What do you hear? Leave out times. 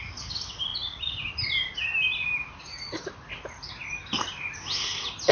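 Small birds chirping and singing, many quick overlapping notes.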